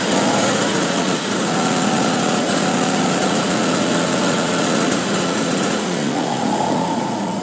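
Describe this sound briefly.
1965 Raleigh Runabout moped's small single-cylinder two-stroke engine running on its stand, revved up and down over and over with the pitch rising and falling.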